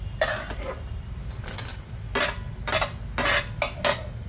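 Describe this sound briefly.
Steel spatula scraping and tapping in a granite-coated non-stick pan as fried chopped dry fruits are scooped out.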